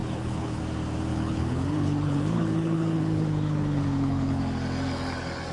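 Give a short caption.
A car engine running and revving.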